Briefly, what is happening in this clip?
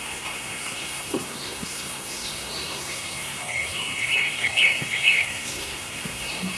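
Wild bird calls.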